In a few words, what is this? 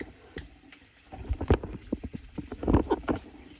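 microphone buffeting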